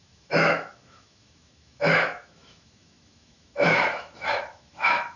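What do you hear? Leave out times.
A man's forceful exhalations and grunts, one with each ball crunch.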